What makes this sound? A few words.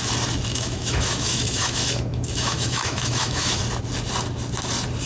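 plastic bag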